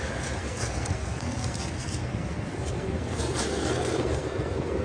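Dry twigs and dead brush from flood debris rustling and crackling underfoot, with scattered light snaps over a low steady rumble.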